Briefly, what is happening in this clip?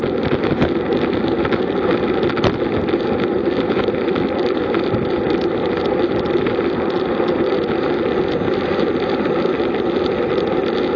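Steady rushing wind and tyre noise from a road bike riding at about 40 km/h in a group, picked up by the bike-mounted camera.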